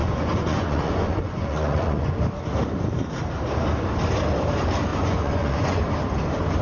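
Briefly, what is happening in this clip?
Freight train of loaded open wagons hauled by a PKP Cargo ET22 electric locomotive, rumbling and clattering steadily over the rails.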